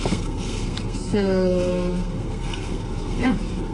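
Steady low rumble of a parked car's cabin.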